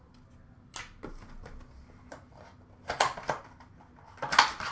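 Trading cards and their plastic packaging being handled: scattered short rustles and clicks, the loudest about four and a half seconds in.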